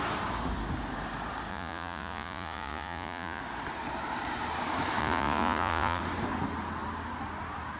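Road traffic noise, with a passing vehicle swelling and fading about five to six seconds in.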